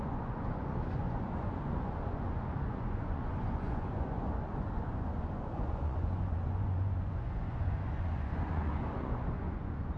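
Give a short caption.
City street traffic.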